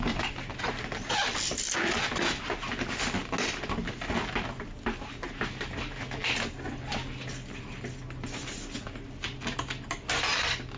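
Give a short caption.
Hand-handling noises of a motorcycle racing helmet being serviced: scattered clicks, taps and knocks as the padding and shell parts are fitted, with a few short rustling or scraping bursts.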